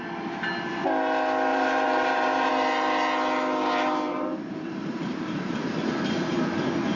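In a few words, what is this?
freight train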